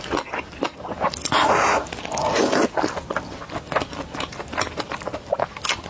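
Close-miked eating sounds: wet chewing with many sharp mouth clicks and smacks, and noodles being slurped in a couple of longer draws, about one and a half seconds in and again near the end.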